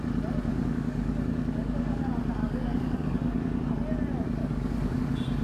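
Sport-bike engines running at a steady, low, unchanging pitch as a small group of motorcycles rolls slowly along together, with no revving.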